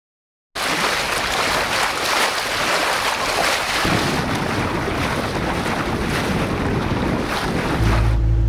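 After about a second of silence, a motorboat under way: water rushing and spraying along the hull, with wind buffeting the microphone. Near the end the boat's engine drone comes up, low and steady.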